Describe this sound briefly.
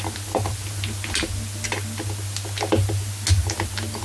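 Irregular light clicks, taps and knocks as tools and small chainsaw parts are handled on a workbench.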